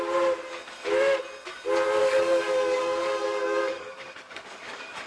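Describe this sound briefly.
Steam locomotive chime whistle blowing the grade-crossing signal: long, long, short, long.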